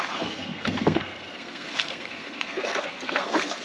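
A handful of separate splashes and knocks, the loudest about a second in, as a small bass is brought alongside a kayak and landed with a net.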